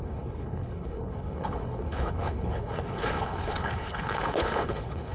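A large rock being tipped over on a stony shore: scattered small clicks and scrapes, then one sharp, loud knock of rock on stone near the end. Wind rumbles on the microphone throughout.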